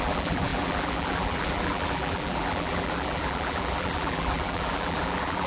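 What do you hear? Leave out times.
Steady rushing noise of wind ahead of an approaching storm, blowing through the trees and across the microphone.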